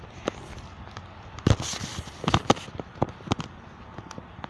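Irregular thumps and knocks from a phone jostled in the hand while its holder runs across grass: footfalls and handling noise.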